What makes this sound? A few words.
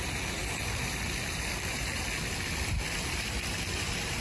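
ambient noise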